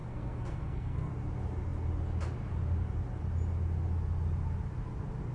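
Steady low rumble of an Amtrak Empire Service passenger coach running along the track, heard from inside the car, swelling slightly midway, with about three faint clicks.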